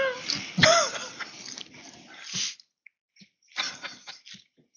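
Breathless, wheezing laughter: a pitched vocal outburst with gliding pitch at the start, then breathy gasps, and a run of short laughing pulses about four seconds in.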